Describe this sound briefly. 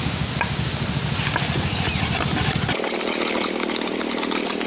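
Curved sickle blade chopping and shaving bamboo.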